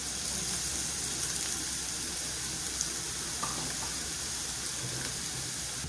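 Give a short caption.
Freshly added chopped onion frying in hot oil in a non-stick kadhai.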